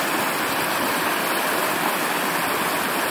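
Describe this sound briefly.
Steady rush of flowing water from a stream.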